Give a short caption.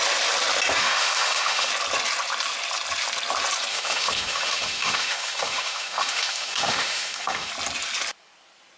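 Sardines in tomato sauce sizzling in a frying pan as they are stirred with a wooden spatula.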